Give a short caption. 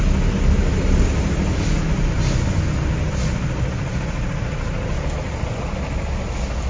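Steady low background rumble.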